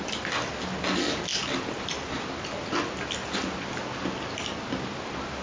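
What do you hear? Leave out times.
Close-miked eating sounds: wet chewing and lip-smacking clicks on rice and fish curry, with squelches of a hand mixing the rice and curry. The clicks are scattered.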